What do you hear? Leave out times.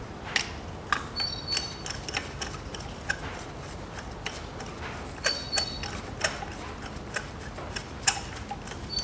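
Ratchet wrench on a long socket extension clicking in short irregular runs, with metal clinks, as a new spark plug is wound down into the cylinder head. Faint short high chirps of birds recur in the background.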